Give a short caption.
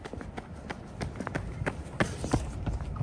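Footsteps of a person walking at a steady pace on a paved path.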